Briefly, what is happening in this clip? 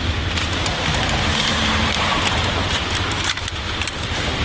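Plastic cassette case and Walkman being handled, with repeated sharp clicks and rattles. Under them runs a steady low rumble and hiss.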